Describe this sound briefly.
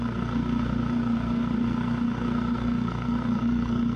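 Steady motor drone at a constant pitch, with no change in speed.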